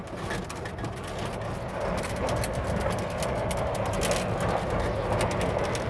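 Golf cart being driven over rough farm ground: a steady running hum with frequent small rattles and knocks.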